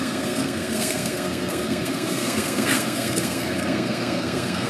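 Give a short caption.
Food sizzling on a flat-top griddle, bulgogi beef, onions and cheese on a tortilla.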